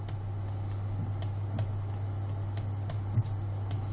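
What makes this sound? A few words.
computer clicks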